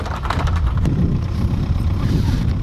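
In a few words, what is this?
car engine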